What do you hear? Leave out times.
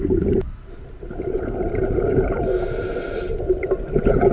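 Underwater water noise picked up by a camera in its waterproof housing: a muffled, churning gurgle with two short hissy bursts.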